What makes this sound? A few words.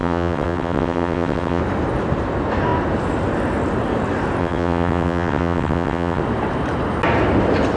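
traffic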